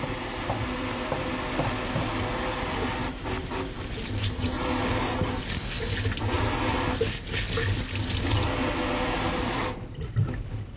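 Tap water running into a stainless steel sink as hands are washed under the stream, the splashing changing as the hands move in and out of it. The tap is shut off near the end.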